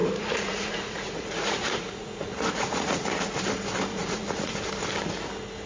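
Hands handling and turning a leather sneaker, giving scattered light rustles and taps, over a steady low hum.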